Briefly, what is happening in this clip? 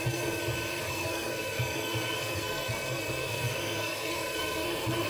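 Hutt DDC55 window-cleaning robot's suction fan running steadily with a high whine while it holds to the glass and wipes.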